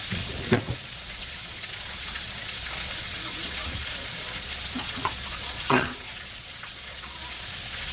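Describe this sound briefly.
Breaded chicken pieces frying in hot oil in a cast-iron skillet: a steady, dense sizzle.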